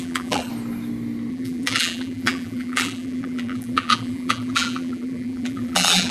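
A screwdriver driving the rear screws into a small plastic inclinometer housing: scattered light clicks and scrapes, with a louder scraping cluster near the end, over a steady low hum.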